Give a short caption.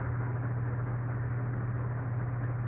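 A steady low hum with an even hiss above it, unchanging and without speech.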